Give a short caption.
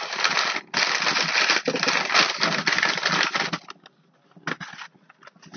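Thin plastic bag crinkling and rustling close to the microphone as it is pulled and unwrapped from an item.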